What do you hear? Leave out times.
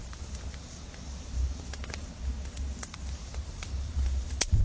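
Oak log campfire crackling, with sharp pops at irregular intervals over a low rumble.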